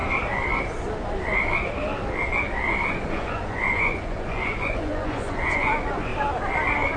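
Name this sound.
frog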